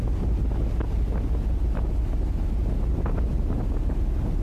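Wind buffeting the microphone on the open deck of a car ferry under way, a steady low rumble.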